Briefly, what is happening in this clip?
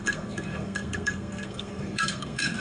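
A fork clinking and scraping against a plate as food is picked up: a run of light clicks.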